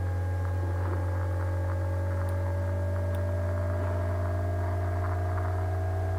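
Loud steady low electrical hum on the recording, with fainter higher tones that slowly rise in pitch.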